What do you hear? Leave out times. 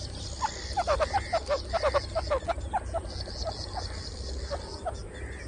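Grey francolin (teetar) calling.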